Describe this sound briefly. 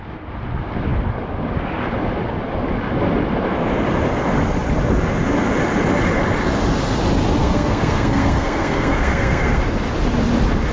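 WaveShark electric jetboard riding over the water: a continuous rush of water and wind buffeting the microphone, with a steady low hum underneath.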